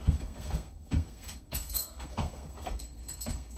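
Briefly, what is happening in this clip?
Knocks and light metallic clinks as steel bo-shuriken are pulled from a tatami target and gathered.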